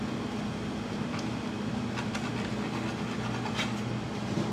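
Steady low machine hum, with a few faint soft scrapes as a knife saws horizontally through a chiffon cake.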